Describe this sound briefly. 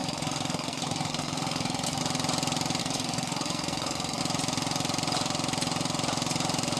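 Hydraulic log splitter machinery running steadily while logs are split.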